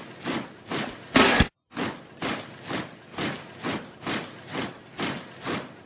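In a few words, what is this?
stomps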